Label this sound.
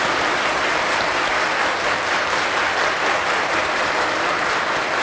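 crowd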